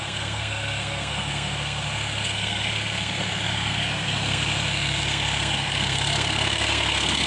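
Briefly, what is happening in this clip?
John Deere 5045 D tractor's diesel engine running steadily under load as it drags a spring-tine cultivator through the soil.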